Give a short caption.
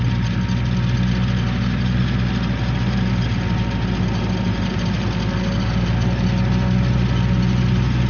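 Self-propelled forage harvester running at work, chopping standing silage corn and blowing it into a truck running alongside.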